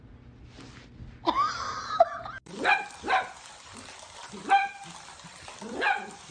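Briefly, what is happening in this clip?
A small dog yipping.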